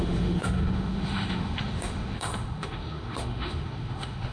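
A pickleball rally: a series of sharp pocks from paddles striking a plastic pickleball, the loudest about half a second in and again about three and a half seconds in, with fainter hits in between.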